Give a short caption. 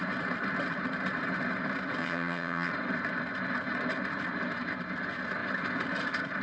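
Steady rush of wind and wheel-on-asphalt noise on board an engineless downhill gravity kart rolling fast down a paved road, an even, unbroken roar with no engine note.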